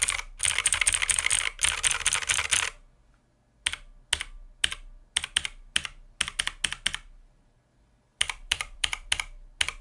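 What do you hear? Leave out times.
Anko Mini 60% mechanical keyboard with Xinda blue clicky switches and a plastic plate and case, typed on in fast bursts of loud clicking with short pauses between.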